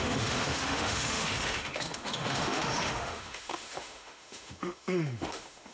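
Overhead sectional garage door being raised, rumbling and rattling along its tracks for about three seconds. Then a few short knocks and clicks.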